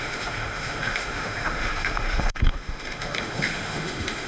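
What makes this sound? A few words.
scuba bubbles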